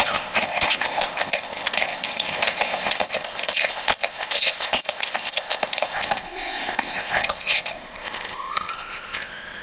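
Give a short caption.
Irregular clicks, knocks and rattles of metal parts handled on an antique gramophone's wooden case and motor board.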